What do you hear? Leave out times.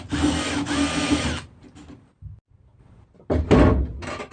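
Cordless drill driving screws to fix a handle to a wooden door.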